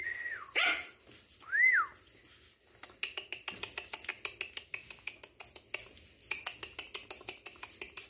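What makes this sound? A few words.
puppy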